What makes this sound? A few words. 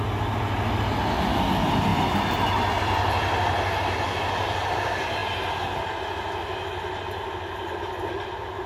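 diesel train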